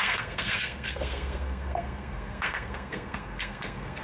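Dogs moving about on a hard floor: a few short breathy snuffles and light, scattered clicks, over a low steady hum.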